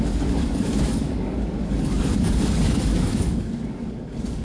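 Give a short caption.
Alexander Dennis Enviro200 Dart bus's diesel engine heard from inside the saloon.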